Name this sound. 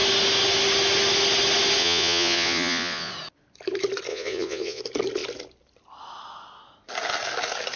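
blender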